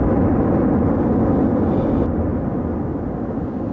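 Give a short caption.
Ash eruption from Mount Bromo's crater.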